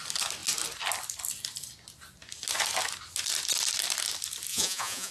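Packaging crinkling and rustling as it is unwrapped by hand, in irregular crackly bursts with a brief lull about two seconds in.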